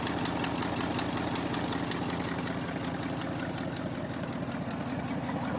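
Ford Thunderbird engine idling steadily under the open hood, with a rapid, even ticking over the running that the owner calls a terrible noise.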